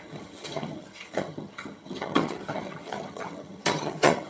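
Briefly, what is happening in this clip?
Large paper sheets and boards being handled at an easel: a run of rustles and light knocks.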